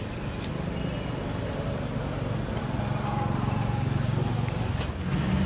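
Low, steady engine hum of a vehicle, growing slightly louder, with a couple of brief clicks.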